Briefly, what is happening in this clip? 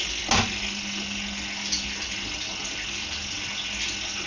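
Von VALW-07MLB twin-tub washing machine on its spin cycle, the drum spinning water out of the clothes.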